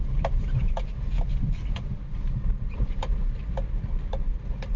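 Inside a Maruti Celerio driving slowly over a stony riverbed: steady low engine and road rumble, with irregular sharp clicks and knocks as the car jolts over the rocks.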